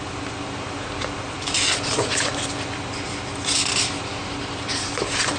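Pages of a hardcover book being turned by hand: three short papery swishes, about one and a half to two seconds apart.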